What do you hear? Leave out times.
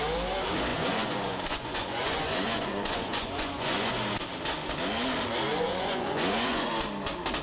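Modified car engine revved hard again and again.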